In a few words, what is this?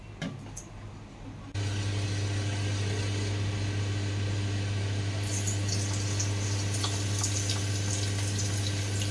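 frying food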